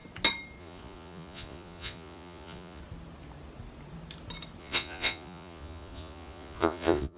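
Tableware clinking: a wooden spoon tapping and scraping on a ceramic plate, about a dozen short clinks, some ringing briefly, with the loudest two close together near the end.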